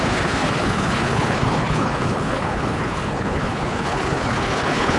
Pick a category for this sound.
Soundscapes > Urban